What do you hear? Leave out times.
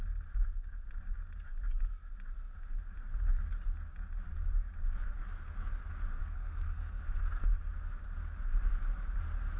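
Downhill mountain bike descending a rough trail, heard through an action camera's microphone: a continuous low rumble of wind and vibration buffeting the mic over tyre noise on dirt, with occasional sharp knocks as the bike hits roots and rocks.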